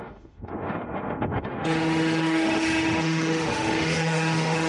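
Wind buffeting the microphone over sea noise, then, about two seconds in, a large ship's horn sounding long, steady blasts that break off and resume.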